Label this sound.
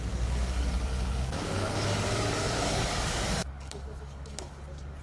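mallet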